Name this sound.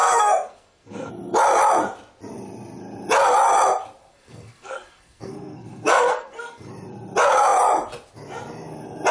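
dog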